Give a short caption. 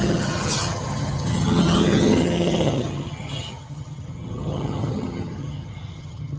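Scania V8 truck with an open exhaust pipe pulling away under load, its revs climbing and dropping back in steps as it shifts up through the gears.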